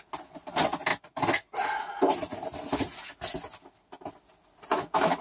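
Large cardboard box being turned and tilted on a desk: irregular scraping and rustling of cardboard and packing tape, with a few short knocks and quiet gaps between them.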